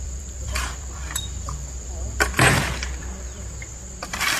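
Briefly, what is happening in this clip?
Hammer blows on rock.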